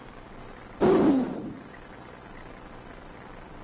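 A loud shout through a microphone and PA, once about a second in, lasting about half a second and falling in pitch, followed by a steady murmur of room and crowd noise.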